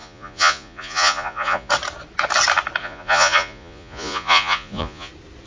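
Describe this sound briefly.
Small metal parts clinking and rattling as the breather bolts are turned out by hand and the stock air cleaner backing plate is worked off a Harley-Davidson Milwaukee-Eight engine.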